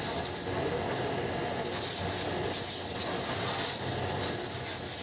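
Steady loud mechanical din and hiss of printing-pressroom machinery.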